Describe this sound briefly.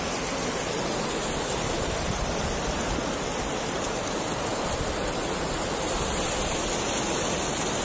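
Water rushing into the stone-walled basin of an old masonry water dam.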